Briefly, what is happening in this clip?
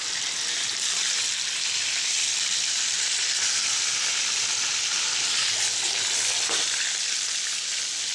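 Fish frying in hot oil in a pan.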